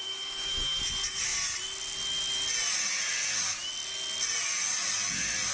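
Cordless angle grinder running steadily while grinding through the hinge pins of an aluminium three-step workbench. The dense grinding hiss carries a high whine that comes and goes several times.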